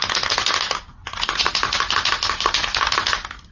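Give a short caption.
Aerosol can of spray contact adhesive being shaken hard, its mixing ball rattling fast inside.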